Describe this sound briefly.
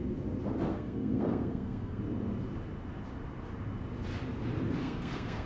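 Workshop background with a steady low hum, broken by several short knocks and thuds from someone moving about off camera.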